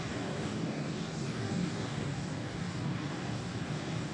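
Street traffic driving through floodwater: motorcycle rickshaw and motorbike engines running steadily, with water sloshing around the wheels.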